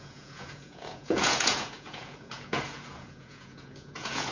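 Short scrapes and rustles of a scoop working a wet particle bait mix between a plastic bowl and a plastic bag, loudest about one and a half seconds in, with shorter ones near three seconds and near the end.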